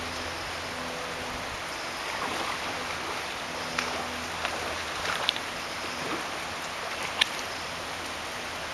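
Shallow stream water running over a stony bed, a steady rush, with a few short sharp splashes or ticks, the sharpest about seven and a half seconds in.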